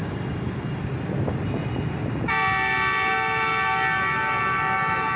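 Approaching locomotive's horn sounding one long blast of about three seconds, starting about two and a half seconds in, over a steady low rumble.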